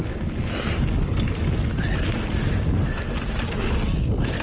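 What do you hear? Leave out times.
Wind rushing over the microphone while a mountain bike rolls fast down a packed dirt trail, its tyres running on the dirt.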